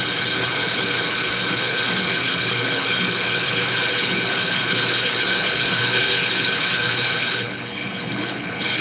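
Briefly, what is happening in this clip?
An IDL 650 valve seat and guide machine's spindle cutter is boring out the old exhaust valve seat in a cast-iron small-block Chevy 327 cylinder head, ahead of a hardened seat being fitted.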